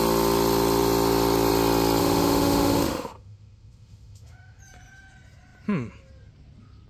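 Milwaukee M12 cordless inflator's compressor running steadily, pumping air into a buried gas line for a pressure test, then cutting off suddenly about three seconds in. About five and a half seconds in, a brief pitched call ends in a sharp falling sweep.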